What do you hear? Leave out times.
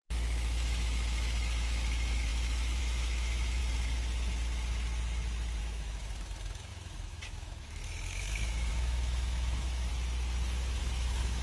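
Powertrac Euro 50 tractor's three-cylinder diesel engine running with a steady low rumble while pulling a fully loaded soil trolley.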